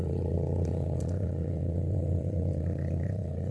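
A small engine running steadily at an even speed, a low hum with a few faint clicks.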